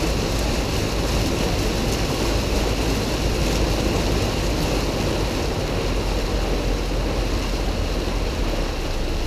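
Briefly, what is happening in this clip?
A car driving slowly through a flooded street: a steady rush and slosh of floodwater pushed aside by the car, over a low rumble.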